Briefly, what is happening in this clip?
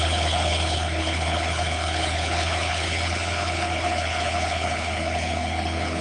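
Heavy diesel engine of a loaded dump truck running with a steady low drone as the truck crawls slowly up a wet slope.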